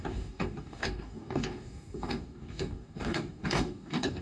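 Front coin panel of a Dixie-Narco soda vending machine being worked by hand: a series of about nine hard clacks and knocks, roughly two a second, unevenly spaced.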